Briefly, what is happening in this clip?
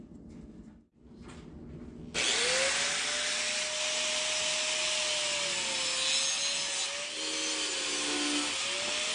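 Angle grinder cutting through perforated steel angle stock: the motor's whine sags in pitch each time the wheel bites into the metal and recovers as the pressure eases.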